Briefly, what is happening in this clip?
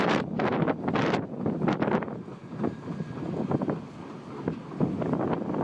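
Tracked lifeboat launch tractor running as it tows the lifeboat on its carriage.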